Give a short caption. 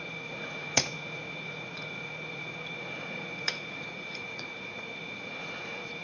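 Metal tweezers clicking against small parts on the gear shafts inside an electric drill's metal gearbox housing.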